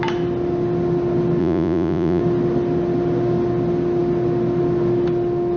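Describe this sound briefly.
Electric power tool motor running at a steady high pitch.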